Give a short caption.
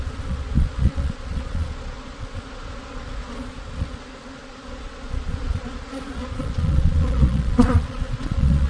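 Honeybees buzzing around an open hive, a steady hum, with bouts of low rumbling at times. A few sharp knocks stand out.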